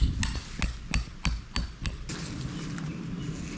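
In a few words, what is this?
knocking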